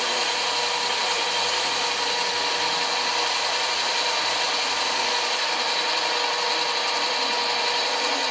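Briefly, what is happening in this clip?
Mini lathe running with a parting tool cutting into a spinning bar held in its chuck.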